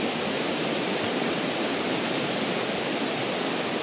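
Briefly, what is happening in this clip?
Steady rushing of a river flowing beside the path, with a few faint clicks scattered through it.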